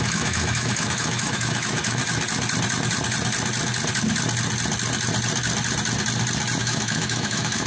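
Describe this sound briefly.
Chinese V2 vacuum (flame-licker) model engine running steadily, a fast, even patter of small mechanical clicks from its valves and pistons.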